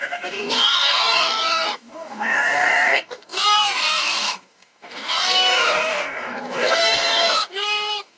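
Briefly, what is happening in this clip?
Hogget (yearling lamb) bleating over and over in loud, quavering calls.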